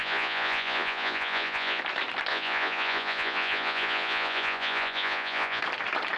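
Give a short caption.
Audience of several dozen people applauding steadily, a dense patter of many hands clapping.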